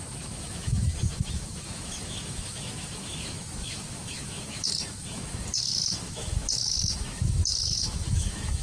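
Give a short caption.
Birds chirping around a pond over a steady high insect drone.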